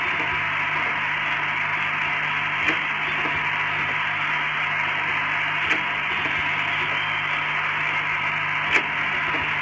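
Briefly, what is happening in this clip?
YX-50G rotary filling, plugging and capping machine running, a steady mechanical whir over a low hum.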